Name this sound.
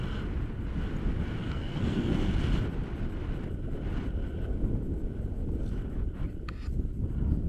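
wind noise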